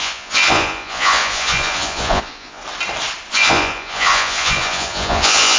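Clatter and knocks of an AK-pattern rifle being seized and wrenched out of its holder's grip during a disarm, in several sharp bursts a second or so apart.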